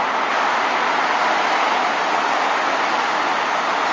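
A steady, unchanging roar of background noise like distant road traffic, with a few very faint high squeaks above it about one and a half seconds in and again near the end.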